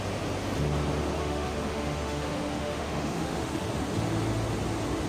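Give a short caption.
Rapids of a fast mountain creek: a steady rush of whitewater tumbling over boulders.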